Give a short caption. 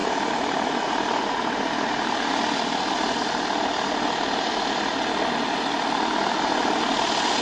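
Antonov An-22's four Kuznetsov NK-12 turboprops, with contra-rotating propellers, running steadily on the ground with a constant droning hum.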